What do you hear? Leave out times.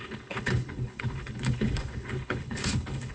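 LEGO bricks being handled and pressed together: irregular plastic clicks and clacks.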